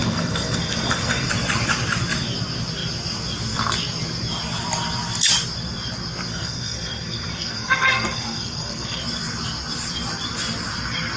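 Insects droning steadily in a high, even band, with one sharp click about halfway through and a fainter double click a couple of seconds later.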